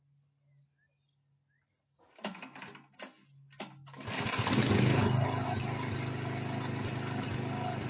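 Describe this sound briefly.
Champion 196cc single-cylinder four-stroke petrol engine (a Honda GX copy) on a pressure washer starting.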